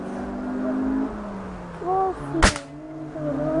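A single shot from a Hatsan 125 Sniper Vortex break-barrel gas-piston air rifle: one sharp crack about two-thirds of the way in.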